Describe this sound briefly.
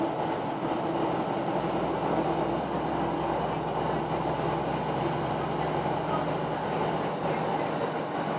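Class 156 Sprinter diesel multiple unit under way, heard from inside the carriage: a steady underfloor Cummins diesel drone over wheel and rail noise.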